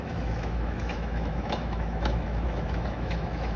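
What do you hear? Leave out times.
Model electric train running on its track: a steady low hum and rumble.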